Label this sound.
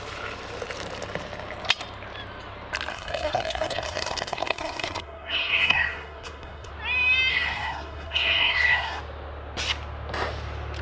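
cat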